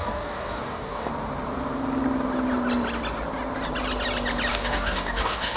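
Parrots calling in quick, high, repeated chatter, faint and building from about halfway through, with a few brief chirps near the start. A faint low drone sits underneath.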